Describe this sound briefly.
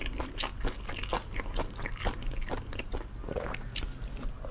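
Close-miked eating of large sea snail meat: continual biting and chewing with many small irregular clicks.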